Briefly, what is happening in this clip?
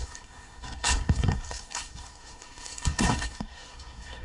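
Rustling and crinkling of trading-card boxes and packaging handled by gloved hands.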